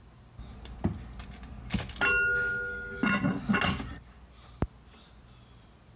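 Hammered aluminium pot lid knocking against the pot: a strike about one and a half seconds in rings on for about a second, then a quick rattle of clinks as the lid is set down, and one last click.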